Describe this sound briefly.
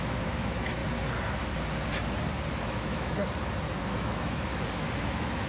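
Loud, steady machine drone with a low rumble and a faint hum, unchanging throughout.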